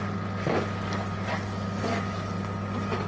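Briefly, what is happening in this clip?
Chicken pieces and Greek yoghurt sizzling gently in a frying pan while a spatula stirs them.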